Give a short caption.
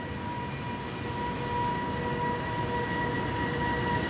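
A container freight train hauled by two electric locomotives, an EH500 and an EF66, approaches and passes on a river bridge.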